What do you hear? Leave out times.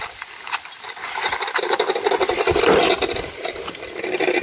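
Footsteps and a loaded wheelbarrow's wheel crunching and scratching over dry, stony ground.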